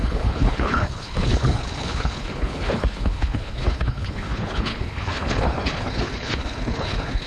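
Wind buffeting the microphone over water rushing past the hull of a Diam 24 trimaran under way, with scattered sharp clicks and knocks from lines and deck fittings being worked.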